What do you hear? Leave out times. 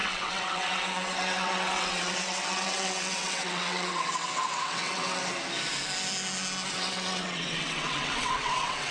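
Engines of several Mini and Micro class racing karts running on track, their pitch rising and falling again and again as they brake into and power out of the corners.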